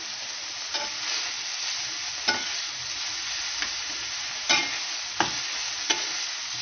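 Diced vegetables and ginger-garlic paste sizzling in hot oil in a metal karahi as they are stirred with a spatula. The spatula knocks against the pan about six times, and the sizzle drops away suddenly near the end.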